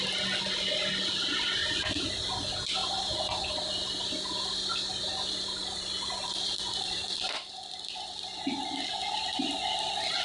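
Blacksmith's coal forge fire under an air blast, a steady rushing hiss, with a few sharp clicks or taps, the loudest a little past the middle.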